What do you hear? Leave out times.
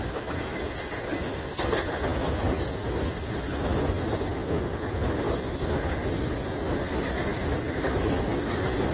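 Hazara Express passenger coach rolling along the track: steady running noise of wheels on rails, with a clattering rhythm and a few sharper clicks now and then.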